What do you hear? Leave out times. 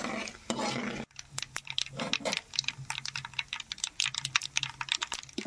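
Tempering of mustard seeds, dal, cumin and dried red chillies frying in hot oil in a metal kadai: a steady sizzle as a spoon stirs them.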